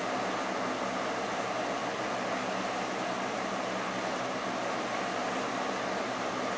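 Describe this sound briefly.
Electric room fan running steadily: a constant noise with a faint hum in it.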